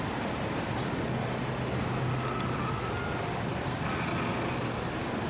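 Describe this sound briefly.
Woodland ambience.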